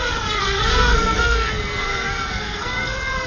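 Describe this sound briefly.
Hobbyking Color 250 quadcopter's motors and propellers whining.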